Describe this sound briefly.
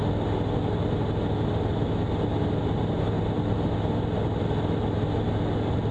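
Robin DR400-180's 180 hp Lycoming four-cylinder engine and two-blade propeller droning steadily in flight, an even, unbroken hum with no change in pitch.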